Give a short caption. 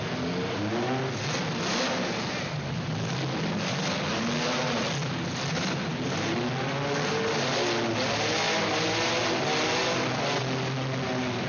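Many compact demolition-derby cars' engines revving hard at once, pitches rising and falling, with repeated sharp bangs of cars crashing into each other throughout.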